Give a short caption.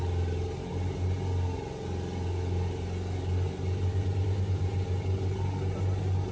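Engine running steadily with a low hum.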